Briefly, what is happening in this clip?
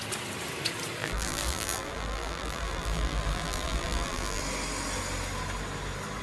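A soapy wash mitt squishing and rubbing over a car's wet, foamed paintwork and wheel during a hand wash, with scattered clicks.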